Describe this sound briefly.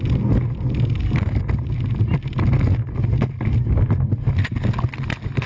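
Speedboat running at high speed: a steady engine drone under wind rush.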